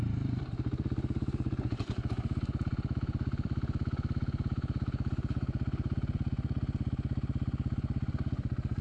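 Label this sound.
dirt bike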